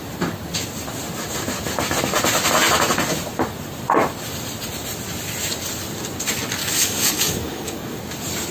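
Soft rubbing and scraping of gloved hands working rolled puff pastry on a floured countertop, lifting the cut circles and peeling away the scraps. There is a click and then a louder short knock about four seconds in.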